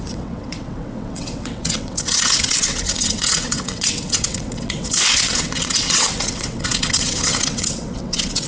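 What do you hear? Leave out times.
A Magic: The Gathering booster pack's foil wrapper being torn open and crinkled by hand.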